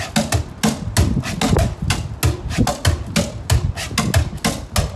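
Cajón played alone in a steady groove: deep bass strokes about twice a second, with sharper slaps and ticks in between.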